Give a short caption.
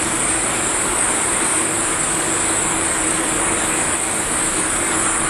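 Boeing 777 freighter's GE90 jet engines at takeoff thrust: a steady, loud rushing noise as the aircraft rolls, lifts off and climbs away.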